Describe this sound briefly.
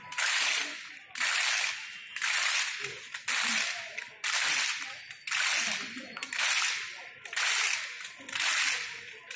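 A large group of students clapping their hands in unison in a drill.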